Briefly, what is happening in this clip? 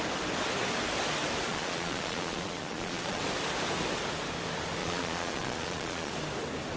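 Sea surf on a beach.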